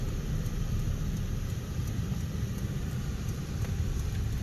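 Car driving: a steady low engine and road rumble.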